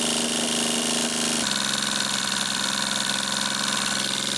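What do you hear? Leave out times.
Suzuki G10 one-litre three-cylinder fuel-injected engine running steadily at idle on a test stand, its timing belt exposed.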